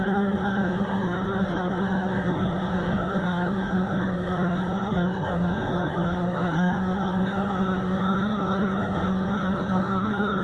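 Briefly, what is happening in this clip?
Snowmobile engine running at a steady, even pitch while riding along a trail, heard from the rider's seat, with a rushing noise underneath.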